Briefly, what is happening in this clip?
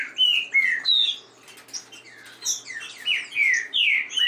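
Caged green-winged saltators (trinca-ferro) singing against each other.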